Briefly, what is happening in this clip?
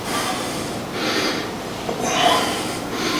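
A man breathing hard under exertion.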